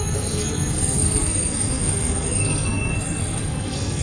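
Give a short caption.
Freight train of intermodal container and autorack cars rolling past: a steady rumble of wheels on rail, with thin high wheel squeals coming and going over it.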